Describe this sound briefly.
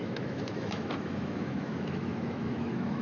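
Steady background noise of a car cabin.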